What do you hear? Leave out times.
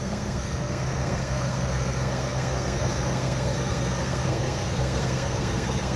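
Tractor engine running steadily under load while pulling a stone burier through the soil, with a constant low hum.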